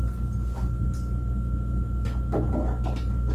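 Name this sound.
room hum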